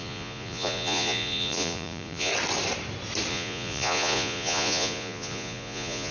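Steel trowel scooping wet cement-based tile adhesive out of a mixing pan and spreading it over old floor tiles: a series of scrapes and wet slaps, the sharpest about one and a half seconds in.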